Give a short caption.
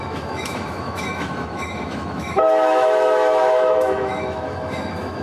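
Approaching diesel freight locomotive with a steady low rumble, sounding its air horn for the grade crossing.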